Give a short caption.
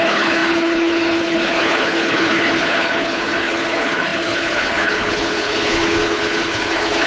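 Jet airliner engines, from a Boeing 737-800 on final approach to land and another airliner taxiing, running as a steady loud drone with a few held whining tones.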